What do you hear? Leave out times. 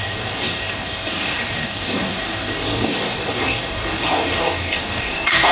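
A long ladle stirring thick chana dal with semolina in a large aluminium pot, over a steady low hum.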